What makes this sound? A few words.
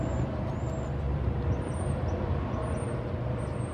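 bird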